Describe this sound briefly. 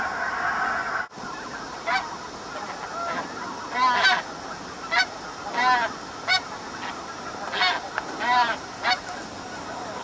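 A flock of geese calling in flight.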